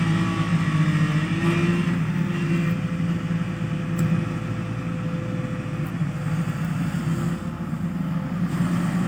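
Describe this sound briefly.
Diesel engine of a JCB tracked excavator running under working load while it digs and loads soil into a dump truck, its pitch rising and falling with the hydraulic load.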